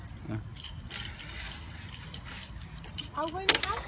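Plastic water bottle crinkling and clicking as it is handled, with a child's brief rising voice near the end.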